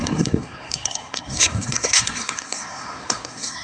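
Handling noise from a phone held against the microphone: a quick run of sharp clicks and rubs at the start, then a few scattered clicks, as the phone's cover is snapped back on.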